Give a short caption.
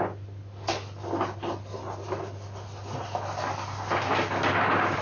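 Diamond painting canvas with its plastic cover film rustling and crinkling as it is unrolled and smoothed flat by hand, with scattered light clicks and taps.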